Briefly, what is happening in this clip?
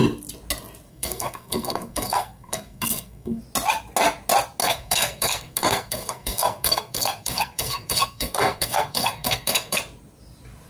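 A steel spoon clinking and scraping against the side of an aluminium pressure cooker as grated garlic is knocked off it into the oil.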